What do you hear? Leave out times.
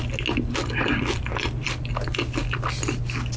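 Close-miked eating: steady chewing with many small crunches and a few louder crunchy bites.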